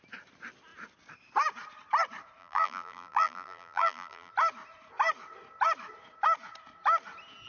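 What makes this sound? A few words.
dog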